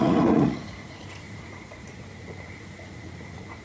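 A child sniffing once, briefly, at a glass of drink held under the nose, followed by near silence.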